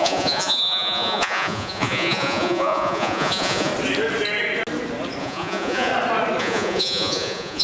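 Indoor basketball game in a gym hall: players' voices calling over a basketball bouncing on the floor, all echoing in the large room. A brief high squeal sounds about half a second in and again near the end.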